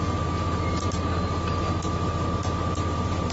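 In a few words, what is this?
computer mouse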